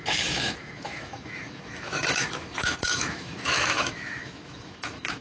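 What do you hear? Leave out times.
Small plastic toy kitchen pieces being handled and set down on a hard tabletop.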